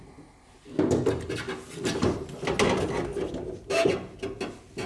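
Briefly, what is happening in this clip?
Repeated clunks, knocks and scraping as a window track is handled and fitted into a truck door's sheet-metal inner panel.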